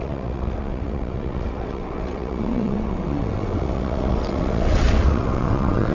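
Wind rushing over an action camera's microphone on a moving bicycle, mixed with city street traffic. A falling tone passes about three seconds in, and a louder whoosh comes about five seconds in.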